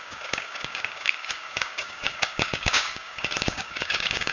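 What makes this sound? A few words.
metal scraping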